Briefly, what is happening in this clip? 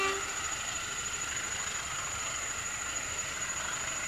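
A passing train moving away, its rumble and wheel-on-rail noise fading steadily.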